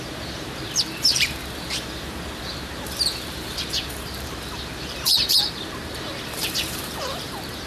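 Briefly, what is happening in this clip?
House sparrows chirping in short, scattered calls.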